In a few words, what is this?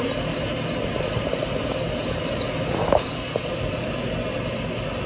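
insect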